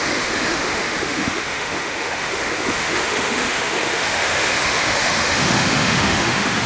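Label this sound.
lake waves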